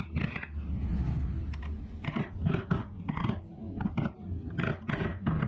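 Carving tool working wood: an irregular series of sharp cutting or tapping strokes, about ten of them, mostly in the second half, over a low steady hum.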